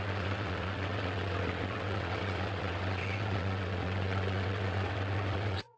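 Rail ballast cleaning machine working on the track: a steady low engine drone under a constant rushing noise of machinery and stone, cutting off suddenly near the end.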